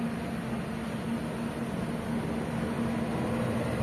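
A steady engine drone with a constant low hum, running evenly with no change in speed.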